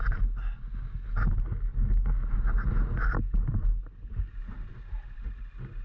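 GasGas enduro motorcycle engine running hard on a rough trail, with frequent sharp knocks. It quietens about three and a half seconds in as the bike slows to a stop.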